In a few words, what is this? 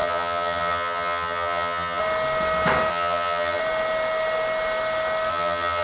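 paint spray gun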